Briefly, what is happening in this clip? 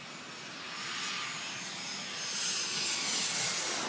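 Airplane coming in to land, passing low overhead.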